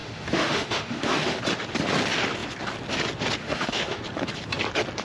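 Footsteps crunching through slush and meltwater on lake ice: an irregular run of crackly crunches.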